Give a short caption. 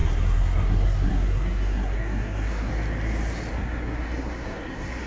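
A small Fiat Punto hatchback passing close alongside.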